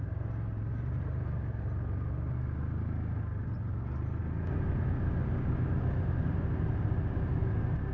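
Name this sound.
UTV engine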